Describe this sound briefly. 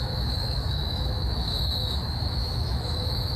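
Insects, such as crickets, chirring steadily in one continuous high-pitched trill that pulses slightly, over a low outdoor rumble.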